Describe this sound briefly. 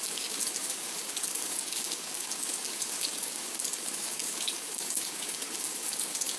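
Steady rain falling, a constant hiss dotted with the ticks of individual drops.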